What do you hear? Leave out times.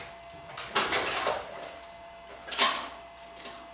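Metal parts and hand tools clinking, knocking and scraping on a workbench as they are handled during the disassembly of a cast-iron arbor press. There are several spells of clatter.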